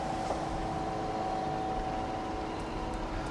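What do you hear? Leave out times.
Berner Oberland Bahn narrow-gauge electric train, led by an ABeh 4/4 motor coach, rolling slowly past: a steady electric hum from the traction equipment over the low rumble of the wheels on the rails.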